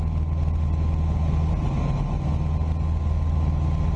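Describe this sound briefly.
Piper PA-34 Seneca's twin piston engines and propellers droning steadily in flight, heard from inside the cockpit.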